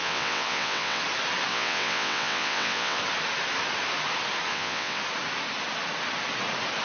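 A steady, even hiss.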